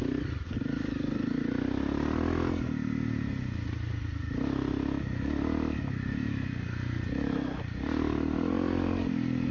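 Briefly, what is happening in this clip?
Honda CRF250 Rally's single-cylinder 250 cc four-stroke engine, fitted with an aftermarket FMF PowerCore 4 exhaust, running under throttle on a dirt trail. The throttle eases off briefly a few times, and short rattles and knocks come from the bike bouncing over rough ground.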